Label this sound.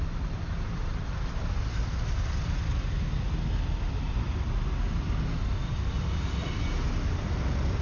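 traffic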